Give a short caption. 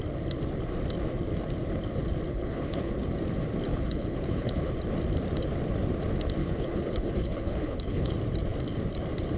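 Bicycle riding noise: wind rumbling on the camera microphone and tyres rolling on pavement.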